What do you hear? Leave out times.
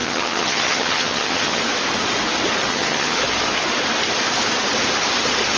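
Small waterfall rushing steadily over rocks, with a stream of water from a pipe spout splashing down into the pool.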